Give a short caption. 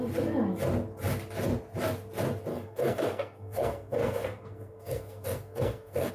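A knife chopping a cabbage on a plastic chopping board.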